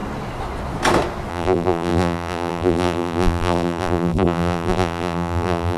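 Short, irregular plastic clicks and knocks of a 3/4-inch PVC pipe being worked into its elbow and tee fittings for a dry fit. The loudest knock comes about four seconds in.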